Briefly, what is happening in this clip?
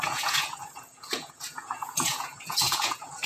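Pot of sinigang broth simmering, with faint irregular bubbling, drips and small splashes as pechay (bok choy) leaves are put into the liquid.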